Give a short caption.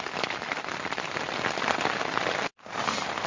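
Heavy rain falling on a tent, a dense, steady patter of drop hits.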